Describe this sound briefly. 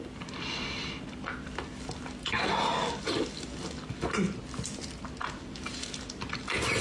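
Close-up eating sounds: wet chewing and sucking on pieces of glossy braised pork, in irregular short bursts.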